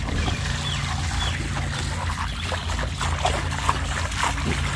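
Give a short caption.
Water from a running garden hose splashing into a plastic wading pool and spilling over its rim, as a dog bites and splashes at the stream, with continual spatters of water.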